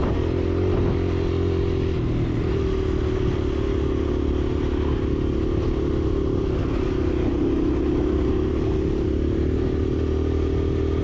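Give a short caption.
Kawasaki KLX140R L dirt bike's single-cylinder four-stroke engine running while ridden, its pitch rising and falling with the throttle.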